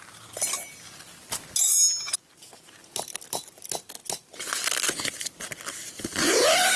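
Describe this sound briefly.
Camping gear being handled and set up: scattered metal clinks, clicks and knocks.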